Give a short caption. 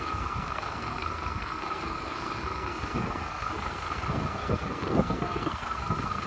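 Scania P270 fire engines' diesel engines idling with a steady low rumble.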